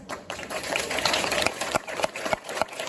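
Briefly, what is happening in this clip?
Audience applause.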